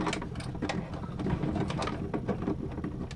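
Navigation-light wire being pushed through a wire feed pipe among other cables: irregular light scraping, rustling and small clicks.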